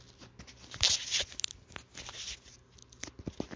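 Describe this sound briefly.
Rustling and scraping handling noise from a handheld phone.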